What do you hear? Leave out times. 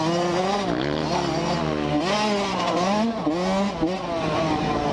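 Dirt bike engine being ridden hard, its pitch rising and falling again and again as the throttle opens and closes.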